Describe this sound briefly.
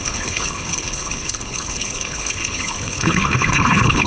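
Scuba breathing through a regulator, heard underwater.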